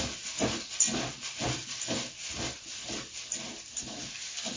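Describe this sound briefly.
Green flattened rice flakes (cốm dẹp) moistened with coconut water being tossed and mixed.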